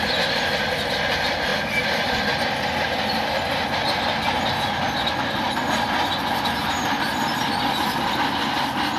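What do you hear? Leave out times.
Shantui crawler bulldozer working, its steel tracks squealing over the steady run of the engine, with two brief dips in level.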